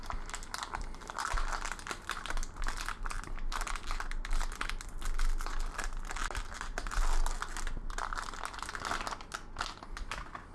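Wrapper of a pack of Topps 2020 Series 1 baseball cards crinkling and tearing as it is peeled open by hand. The crackling comes in irregular clusters and dies away near the end as the cards come out.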